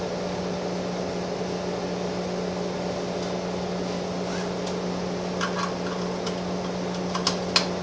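Gillig Phantom transit bus's diesel engine idling steadily, heard from the driver's seat, with a few sharp clicks about five and a half and seven and a half seconds in.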